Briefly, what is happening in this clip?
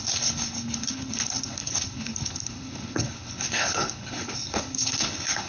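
Wet, stringy homemade slime being stretched and squeezed by hand in a plastic tub: irregular sticky clicks and pops.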